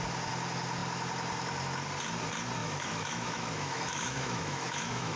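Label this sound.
diesel engine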